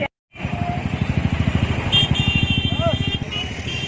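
A small motorcycle engine running close by with a fast, even low pulse. A high steady multi-tone sound comes in over it about halfway through.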